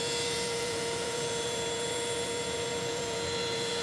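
Table saw running steadily at speed with a constant whine while a wooden frame piece is fed through it on a miter gauge for a 45-degree miter cut.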